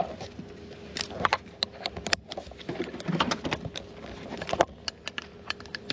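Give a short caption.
Metal latch tongues of a Schroth six-point racing harness clicking and rattling against its rotary cam-lock buckle as they are pushed in by hand: a run of sharp, irregular clicks.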